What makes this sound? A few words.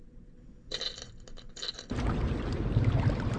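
water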